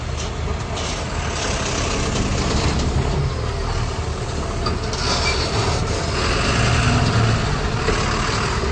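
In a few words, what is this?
truck engine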